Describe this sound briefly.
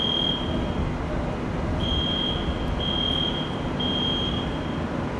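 Building fire alarm sounding a high-pitched beep in the temporal-three pattern.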